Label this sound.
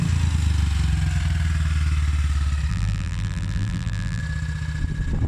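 motorcycle engine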